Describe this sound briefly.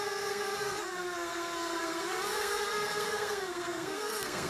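Racing quadcopter's electric motors and propellers whining in flight, heard close up from the camera on the drone.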